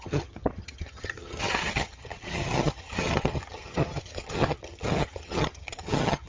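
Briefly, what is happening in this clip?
Packed shaved ice crunching as it is bitten and chewed close to the microphone: a rapid, continuous run of crisp crunches.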